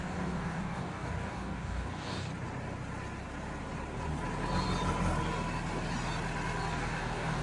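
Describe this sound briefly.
JCB 3DX backhoe loader's diesel engine running under load, rising and falling in speed as the front bucket pushes and levels soil, with a steady high whine over it and a few knocks.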